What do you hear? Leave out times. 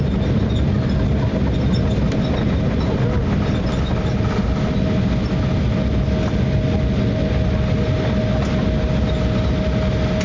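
Cabin noise of an Embraer E170 airliner in its landing rollout: a steady rumble of the landing gear rolling on the runway under the engine noise.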